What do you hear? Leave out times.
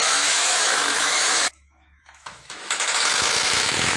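Corded hammer drill boring into the bathroom floor to make holes for the toilet's fixing brackets.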